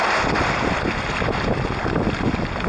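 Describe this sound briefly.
Small waves washing in over a shingle and sand shoreline.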